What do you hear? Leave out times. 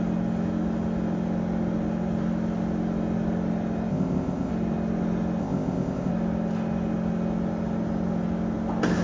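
Singapore MRT train humming steadily as it draws to a stop at the platform.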